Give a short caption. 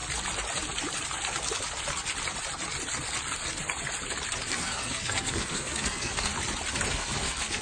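Water pouring and splashing steadily from a fire-and-water fountain, falling streams of water with flames burning along them.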